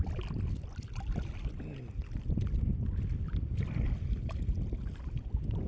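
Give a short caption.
Wind rumbling on the microphone over open sea water, with water splashing and many small sharp knocks and clicks scattered throughout.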